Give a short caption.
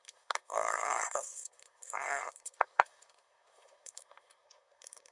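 Paintbrush stirring paint in glass jars, its handle scraping against the glass in short bouts, with a few sharp clicks of the brush or a jar knocking between them.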